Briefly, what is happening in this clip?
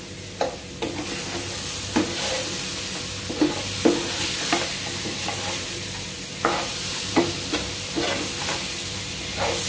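Diced ripe nendran banana sizzling in ghee and sugar in a nonstick frying pan while a wooden spatula stirs it, scraping and knocking against the pan at irregular intervals.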